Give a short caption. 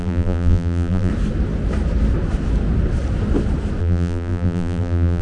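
Ambient city noise.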